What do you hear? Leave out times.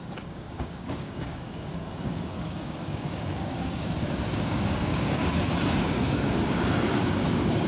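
MBTA Green Line light-rail train approaching and rolling past at close range.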